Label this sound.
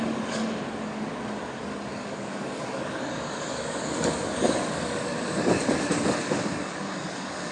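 road traffic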